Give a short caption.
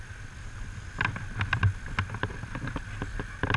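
Abseiling gear in use during a rope descent down a tower face: irregular sharp clicks and knocks of the descender, carabiners and rope handling, and feet against the wall. Under them run a low rumble and a faint steady high tone.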